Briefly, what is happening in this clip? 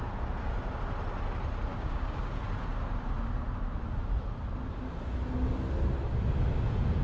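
Car driving along.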